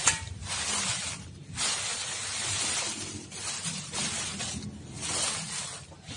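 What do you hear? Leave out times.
Dry bamboo leaves rustling and crackling as hands gather them and pile them over the ground, in several bursts with short pauses between.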